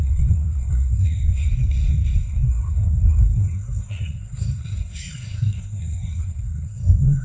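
Forest ambience: a steady high-pitched insect drone with scattered short chirps from insects or birds, over a loud low rumble.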